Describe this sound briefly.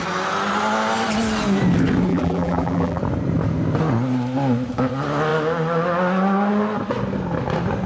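Rally car engines at full throttle. In the first moments one engine's pitch falls away.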